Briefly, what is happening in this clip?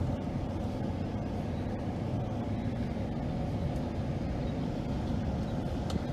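Steady low engine and road rumble of a vehicle driving across a field, heard from inside its cab, with a few faint clicks.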